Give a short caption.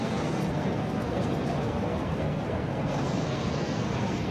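Steady outdoor background noise, strongest in the low range.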